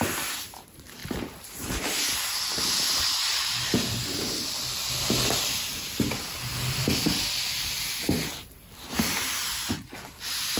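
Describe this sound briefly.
Microfibre cloth scrubbed hard over a quartz worktop with abrasive Bar Keepers Friend powder, giving a scratchy rubbing sound.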